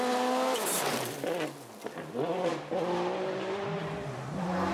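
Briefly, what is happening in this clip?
Toyota Yaris WRC rally car's turbocharged 1.6-litre four-cylinder engine at full throttle on gravel, its pitch climbing through each gear and dropping at the shifts, with gravel noise from the tyres. Several passes are cut together.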